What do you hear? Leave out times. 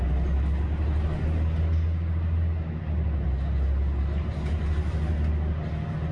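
The 11-litre Scania DSC 1171 diesel engine of a Scania L113CRL bus running with a low, steady drone.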